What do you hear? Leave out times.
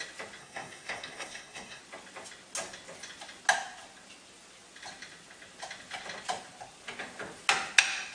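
A metal spatula scrapes and taps against a stainless steel pan, stirring and breaking up ground beef as it browns. Under it is a faint sizzle. The strokes are irregular, and a few sharper clanks stand out.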